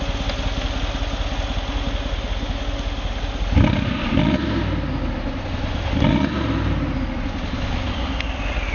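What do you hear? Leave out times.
Brabus-tuned Mercedes G63's twin-turbo V8 idling steadily.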